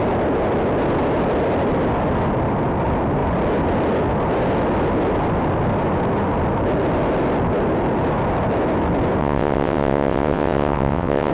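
Steady rush of wind and road noise from a motorcycle riding at speed: an even rushing sound with no distinct engine note.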